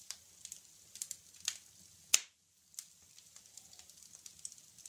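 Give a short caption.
Bioethanol fireplace burning.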